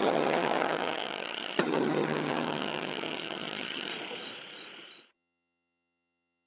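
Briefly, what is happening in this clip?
7-inch canister shells from a Miracle Fireworks 'Ginormous Shells' kit going off: sharp launch thumps and loud cracking aerial bursts, several reports in all, over a steady background chorus of frogs.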